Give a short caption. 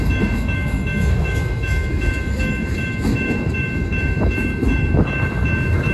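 Autorack freight cars rolling past close by: a steady rumble and clatter of steel wheels on the rails, with steady high-pitched tones over it.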